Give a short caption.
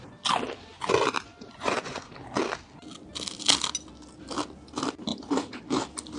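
Crunchy chewing of crispy scorched-rice crackers (cơm cháy) topped with pork floss.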